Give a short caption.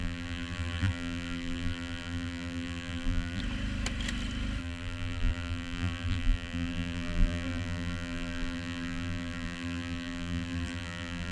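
CFMOTO Terralander 800 ATV's V-twin engine running at low, steady speed while the quad is ridden along a rough forest dirt track.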